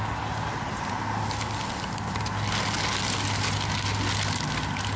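A steady low machine hum, with crackling and rustling from trash being handled that starts about halfway through.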